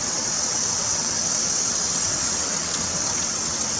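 Steady outdoor background noise: a low rumble of road traffic under a steady high hiss, with no distinct events.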